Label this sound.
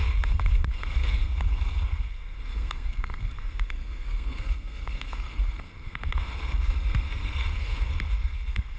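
wind noise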